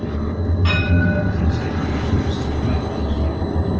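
Edinburgh Trams CAF Urbos 3 tram running, heard from inside the car: a steady low rumble of traction equipment and wheels on rail. A short click and a brief high tone sound about a second in.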